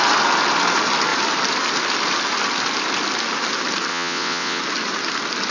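Arena audience applauding, the applause slowly dying down.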